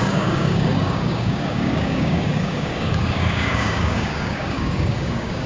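Street traffic: a steady low rumble of motor vehicles running on a city street.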